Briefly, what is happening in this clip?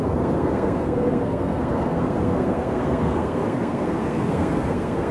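A steady, low rumbling noise with no distinct events, like a wind or distant-engine ambience.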